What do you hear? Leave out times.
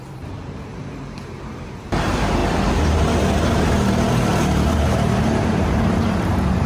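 Road traffic noise.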